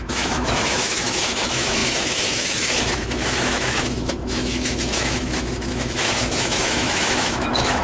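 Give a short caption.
Plastic bags rustling and shelled nuts (walnuts, pecans and macadamias) being tipped and rattling into a glass bowl. The sound comes in several stretches with brief lulls between them.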